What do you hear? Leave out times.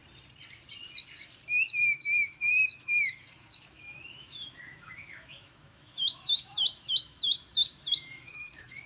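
Several songbirds singing and calling: repeated runs of rapid, high, downward-sweeping trill notes mixed with shorter whistled phrases, coming in bursts with short gaps between them.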